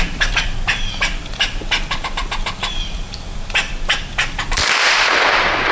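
A single shot from a Ruger 10/22 .22 rifle about four and a half seconds in, with an echo trailing off over a second and a half, after a run of faint clicks. The shot hits and kills the squirrel.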